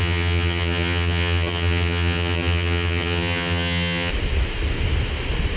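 Steady rushing of flowing water, with an uneven low rumbling that grows louder about halfway through.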